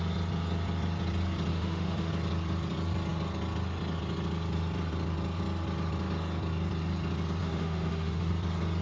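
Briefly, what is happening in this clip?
Engine of a bangka outrigger boat running steadily underway, a constant drone.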